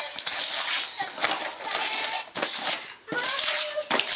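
Wrapping paper tearing and crinkling in repeated rustling bursts as a gift box is unwrapped by hand. A child's voice sounds briefly about three seconds in.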